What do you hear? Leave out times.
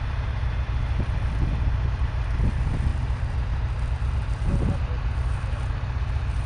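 Farm tractors running while ploughing, heard under a heavy, flickering low rumble.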